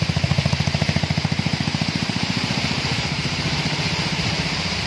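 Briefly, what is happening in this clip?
Floodwater rushing down a rocky cascade, a steady loud hiss of falling and splashing water.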